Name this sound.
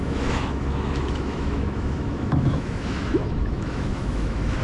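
canoe paddle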